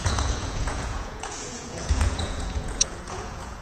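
Table tennis ball bouncing, heard as a few scattered light clicks with a sharper one about three seconds in, and a few low thuds.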